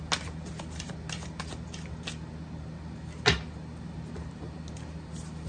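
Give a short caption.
A deck of tarot cards being shuffled by hand.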